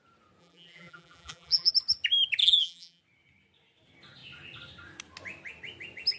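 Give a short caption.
White-rumped shama (murai batu) singing in loud bursts of whistled phrases, separated by short pauses, mixed with fast rattling chatter (ketrekan).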